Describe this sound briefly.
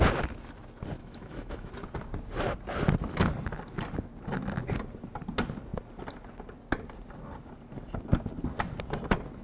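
Irregular clicks, knocks and rattles of a plastic adjuster arm being worked onto a KitchenAid dishwasher's wire upper rack, the rack shifting as it is handled.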